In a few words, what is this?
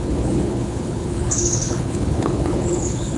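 bird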